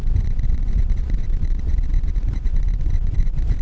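Suzuki Grand Vitara driving through deep snow, heard from inside the cabin: a steady low rumble of engine and tyres.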